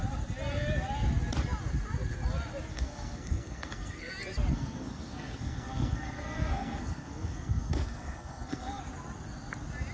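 Distant voices of players and spectators chattering over a low background rumble, with two sharp cracks, one about one and a half seconds in and one about seven and a half seconds in.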